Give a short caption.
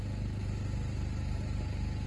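An engine idling steadily: a low, even hum that does not change in pitch or level.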